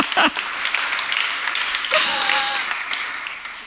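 Audience applauding; the clapping thins out and fades away toward the end. A voice is heard over it in the first half second.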